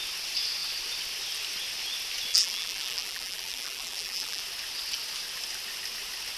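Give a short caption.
Steady rushing of falling water from a waterfall, an even hiss without pauses.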